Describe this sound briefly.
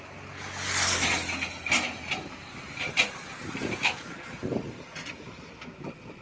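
Tata Hitachi crawler excavator working: its diesel engine running under load with hydraulic whine, and frequent knocks and scrapes as the bucket digs and drops earth.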